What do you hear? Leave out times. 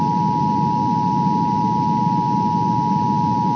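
Emergency Alert System broadcast.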